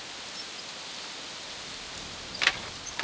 Padlocked Gate on Stormy Night
This is the sound of large wooden gates padlocked together with a chain, shifting about in the strong wind.
Dragged, Padlock, Weather, Wooden-gate